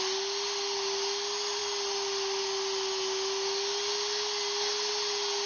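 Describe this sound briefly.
Dremel rotary tool running steadily, a high whine that wavers slightly in pitch, as its abrasive buffing wheel scrubs rust off steel needle-nose pliers.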